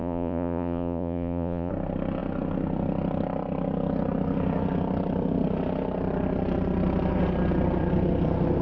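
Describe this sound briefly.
AgustaWestland AW169 air ambulance helicopter flying in low, its twin turbines whining over the fast beat of its rotor, growing steadily louder as it comes almost overhead.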